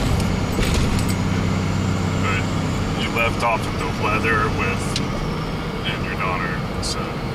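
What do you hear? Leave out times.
Vehicle cabin noise while driving.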